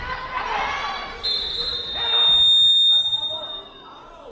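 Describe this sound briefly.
A basketball dribbling on a hardwood gym floor, with players and spectators shouting in a large hall.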